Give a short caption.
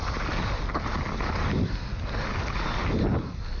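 Mountain bike riding fast down a dirt trail: a steady rush of wind on the microphone mixed with the tyres rolling over dirt, easing briefly a few times.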